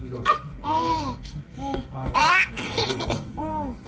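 A baby laughing in several separate bursts, the loudest about two and a half seconds in.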